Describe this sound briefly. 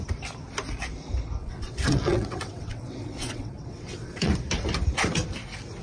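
Entry door of a 1981 GMC Vandura camper van being unlatched and swung open: a series of latch clicks and knocks from the door and its metal frame.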